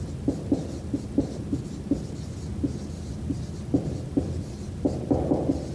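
Dry-erase marker squeaking and tapping on a whiteboard as words are written: a run of short, irregular squeaks and strokes.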